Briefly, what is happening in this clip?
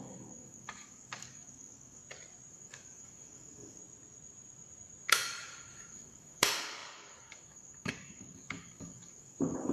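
Plastic clicks, snaps and knocks from a modular switch plate and its switch modules being handled.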